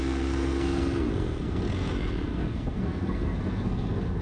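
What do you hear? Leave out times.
Speedboat engine running steadily at speed, with water rushing past the hull.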